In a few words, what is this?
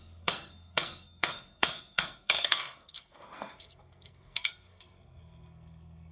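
hammer on anvil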